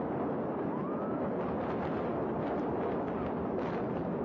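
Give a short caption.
Explosive demolition of a hotel tower: sharp blasts and cracks over a loud, continuous rumble of the implosion.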